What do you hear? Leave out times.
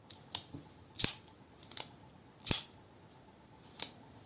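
Jufule BearFly axis-lock folding knife being swung open and shut by hand: a string of sharp metallic clicks and snaps as the blade moves and the lock engages.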